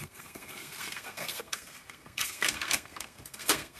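Cardboard and paper being handled and shifted on a cutting mat: a series of rustles and light knocks, the sharpest one near the end.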